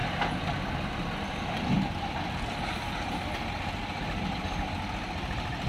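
Swaraj tractor's diesel engine running steadily as the tractor, hitched to a loaded trailer, works its front wheels through a deep mud rut, with a brief louder surge about two seconds in.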